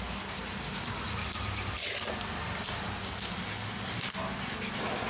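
Felt-tip marker drawing on a folded paper boat: faint scratching strokes and taps of the tip on the paper, with a louder short tap or rustle about one and a half seconds in.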